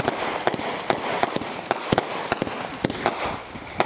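Aerial firework shells bursting overhead: an irregular string of sharp bangs, about three a second, over a continuous crackle.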